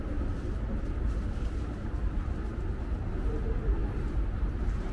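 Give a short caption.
Busy city street ambience.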